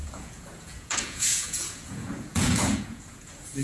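A thrown aikido partner landing on the tatami mat in a breakfall: one heavy thud about two and a half seconds in.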